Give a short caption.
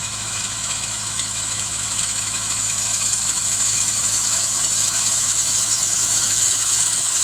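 Tractor diesel engine running under load with a front-mounted reaper cutting standing wheat, growing louder as it comes close.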